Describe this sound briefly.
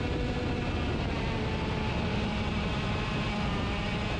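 Racing kart engine heard from onboard, its pitch climbing as it accelerates and dropping as it slows, over and over, lap after lap of corners. A steady rushing noise runs underneath.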